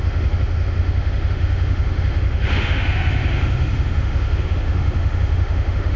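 Motorcycle engine idling steadily while stopped, a constant low rumble, with a brief hiss about two and a half seconds in.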